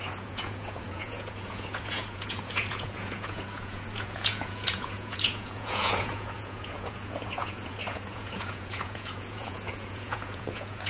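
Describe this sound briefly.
Close-miked chewing and wet mouth sounds of rice and chickpea curry being eaten by hand: soft smacks and clicks.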